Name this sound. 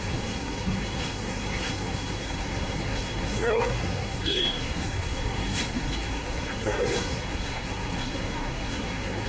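vehicle horn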